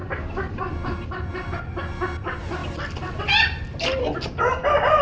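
Chickens clucking in a string of short calls. Near the end a rooster starts a long, drawn-out crow.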